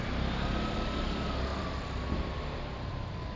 成功路, Xuejia Dist., Tainan City - Traditional market block
Traditional market block, traffic sound